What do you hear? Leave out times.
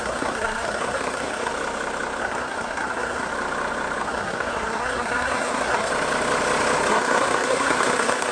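1990 M931A2 military 5-ton semi tractor's Cummins 6CTA8.3 turbo-diesel inline-six idling steadily.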